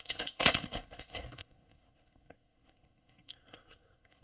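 Foil hockey card pack wrapper being torn open and crinkled, dying down after about a second and a half.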